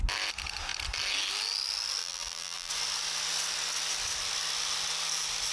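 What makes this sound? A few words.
angle grinder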